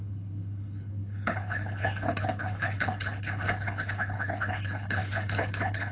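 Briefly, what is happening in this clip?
Metal teaspoon stirring thick hand-feeding formula in a small plastic cup.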